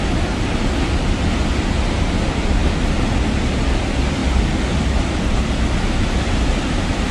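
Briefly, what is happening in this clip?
Steady, unbroken rushing of falling water from a nearby waterfall or stream, heaviest in the low end.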